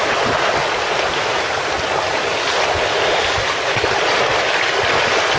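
Steady rushing of gale-force wind, heard from inside a bivvy tent.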